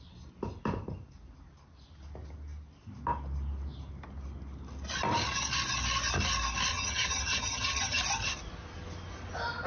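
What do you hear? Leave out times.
Wire whisk beating a liquid mixture in a stainless steel saucepan: two long bouts of steady scraping strokes, with scattered clinks of the whisk against the pan between them.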